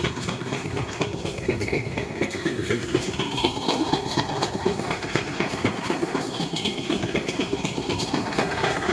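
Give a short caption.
Irrigation pump engine running steadily with a fast, even rattling beat, together with water gushing from the pump's outlet pipe.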